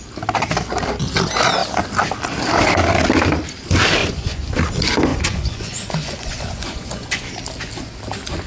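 Pit bull dogs sniffing about and eating from their feeding bowls on a wooden table: irregular small clicks and knocks.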